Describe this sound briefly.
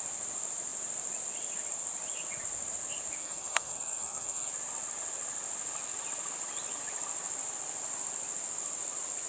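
Steady high-pitched insect drone, continuous throughout.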